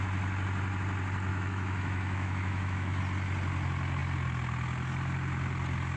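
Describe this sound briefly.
JCB 3C backhoe loader's diesel engine running steadily close by, its pitch shifting briefly a few times as the revs change.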